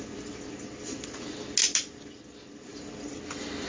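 Two quick, sharp clicks about two seconds in, from handling the multimeter and putting its test probe to the voltage standard's terminal, over a quiet room with a faint steady hum.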